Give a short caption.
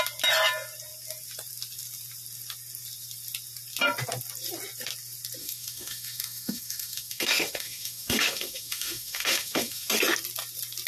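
Pork belly strips and onions sizzling in a stainless steel frying pan, stirred with a metal utensil. The utensil scrapes and knocks against the pan at irregular moments over a steady hiss of frying.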